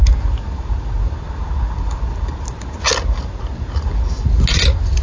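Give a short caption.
Small handling sounds from a lighter and a cord.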